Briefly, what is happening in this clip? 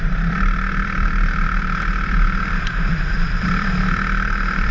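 Racing kart's engine running hard through an autocross run, its pitch wavering up and down with the throttle.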